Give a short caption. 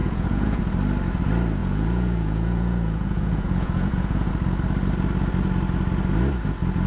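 Kawasaki ZX-10R inline-four sport bike running under way, its engine note rising and falling with the throttle.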